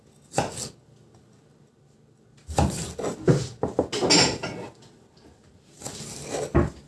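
Kitchen knife slicing cabbage leaves on a wooden cutting board, the blade knocking on the board: one cut near the start, a quick run of cuts in the middle, the loudest about four and a half seconds in, and a few more near the end.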